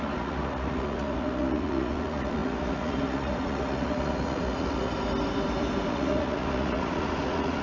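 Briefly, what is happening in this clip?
Renfe Cercanías electric multiple unit pulling out and rolling past.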